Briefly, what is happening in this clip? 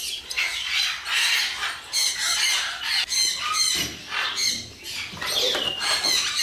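Caged parrots squawking and screeching, many short calls in quick succession, some of them falling in pitch.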